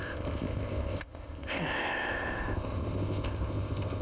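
Hawk 250 motorcycle engine idling steadily while the bike stands still. About a second in there is a sharp click, and the sound drops out for about half a second before the idle returns.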